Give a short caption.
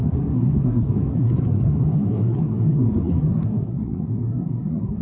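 Airliner cabin noise inside a four-engine Airbus A340-300 in flight: a loud, steady low rumble of engines and rushing air.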